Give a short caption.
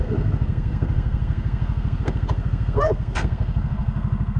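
Kelpie barking in short clusters of two or three barks, again and again, over the steady low running of a CFMOTO UForce 550 side-by-side's single-cylinder engine.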